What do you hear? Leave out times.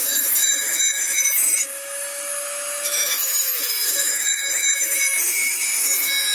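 Dremel rotary tool sharpening the edge of a steel lawn mower blade.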